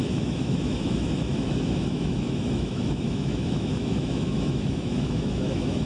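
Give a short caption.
Jet airliner cabin noise in flight: a steady, deep rush of engine and airflow sound heard through the fuselage while the plane descends to land.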